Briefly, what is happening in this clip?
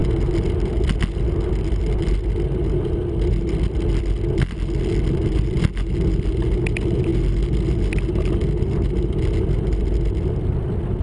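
Wind buffeting the microphone of a handlebar-mounted camera on a moving road bike, over a steady rumble of tyres on tarmac.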